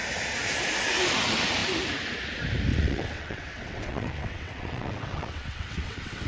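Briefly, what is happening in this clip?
Street traffic on a wet, slushy road: car tyres hissing through the water as vehicles pass.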